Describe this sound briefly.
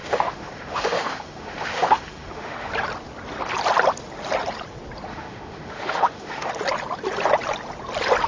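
A swimmer's strokes cutting through water.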